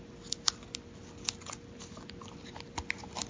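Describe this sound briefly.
Origami paper being folded and creased by hand: a string of short, irregular crinkles and small snaps as the folded strip is pinched.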